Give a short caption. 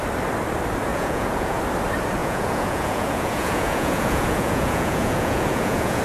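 Ocean surf breaking and washing up a sandy beach: a loud, steady rush of white water.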